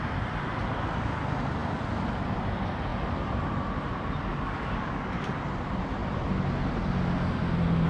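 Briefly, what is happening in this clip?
Road traffic on a multi-lane road.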